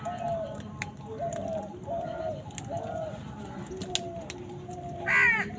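House crows and other feeding birds calling: a run of short, repeated calls about every half second with a few sharp chirps, then one loud, harsh crow caw about five and a half seconds in.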